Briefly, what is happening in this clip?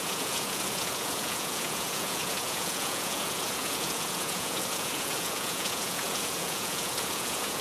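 Heavy rain falling steadily: a dense, even hiss of rain with a fine patter of individual drops.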